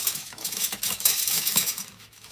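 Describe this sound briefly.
White disposable plastic spoons and forks cracking, snapping and clattering as they are trampled and crushed underfoot in socks.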